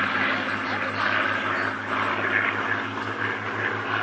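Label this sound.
aircraft engine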